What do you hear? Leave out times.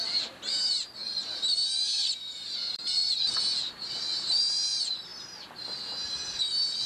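Sea otters squealing over and over: high-pitched, whistling calls that rise and fall in pitch, almost without a break.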